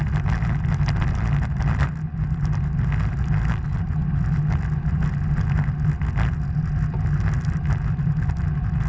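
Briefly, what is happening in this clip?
Steady wind rumble on the microphone of a camera mounted on a moving road bike, mixed with tyre noise from the road and scattered short knocks from the bike's vibration.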